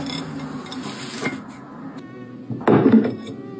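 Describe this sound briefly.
Egg cooking faintly in a rectangular Japanese omelette pan while a spatula scrapes and taps as the omelette is rolled.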